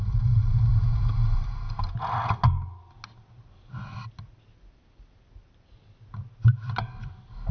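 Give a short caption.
Wind rushing over the camera microphone and road noise from the bicycle while it rides along.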